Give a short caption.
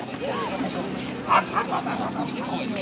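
Voices calling out over outdoor background noise, growing steadily louder.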